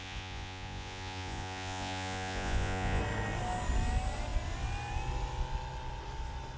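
Funtana S90 model aerobatic plane's motor and propeller running in flight during a close pass. The tone swells as the plane comes nearest about three and a half seconds in, its pitch dipping and then rising again as it flies away.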